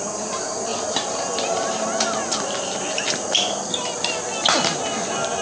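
Badminton rackets striking a shuttlecock in a rally: two sharp, crisp hits about three and four and a half seconds in, over steady background chatter. A person laughs loudly right at the end.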